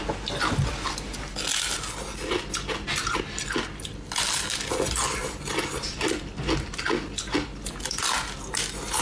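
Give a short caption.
Thin sheets of clear ice being bitten and chewed close to the microphone: a dense, uneven run of sharp crunches and crackles.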